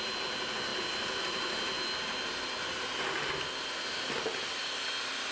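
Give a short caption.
Electric hand mixer running at a steady speed with a steady high whine, its twin beaters whisking egg-yolk custard and heavy cream in a glass bowl.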